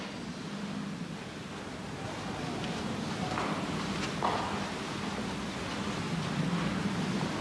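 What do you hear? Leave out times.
A steady, even hiss with a faint low hum runs under a pause with no speech, broken by a few soft knocks.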